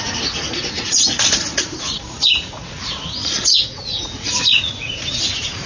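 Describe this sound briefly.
A dead duck being plucked and skinned by hand.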